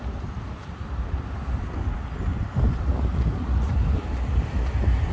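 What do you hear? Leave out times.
Road traffic on a busy street: a steady low rumble of passing vehicles that swells and fades.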